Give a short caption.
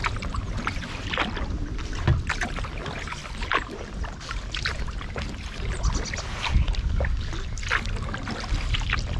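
Kayak paddling at an easy pace: the carbon double-bladed paddle dipping and splashing.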